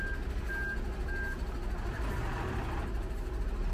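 Concrete mixer truck's diesel engine rumbling close by, with a high-pitched vehicle warning beeper sounding three evenly spaced beeps in the first second and a half.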